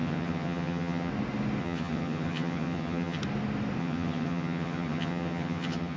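A steady low hum over a fan-like hiss, with scattered short clicks from the keys and F-buttons of a Syntec CNC controller panel being pressed.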